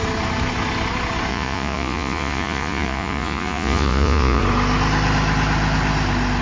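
Pickup truck engine running, getting louder about halfway through, its pitch rising and then holding steady.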